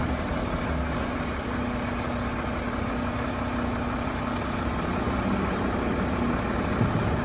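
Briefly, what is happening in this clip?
Mack LR front-load garbage truck with a Curotto Can arm: the engine runs hard with rising pitch as the arm cycles.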